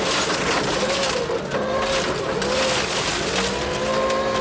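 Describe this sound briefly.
Rally car engine running hard, its pitch climbing and dropping again and again as it revs out and shifts through the gears, over a steady rush of road and wind noise.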